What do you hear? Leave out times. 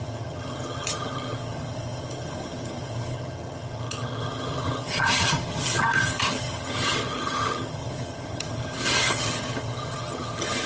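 Scattered small clicks, taps and scrapes of hand-soldering surface-mount parts onto a circuit board, as tools and the soldering iron touch the board.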